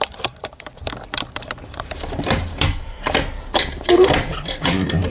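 An irregular run of sharp clicks and knocks, many in quick succession, like small hard objects being handled.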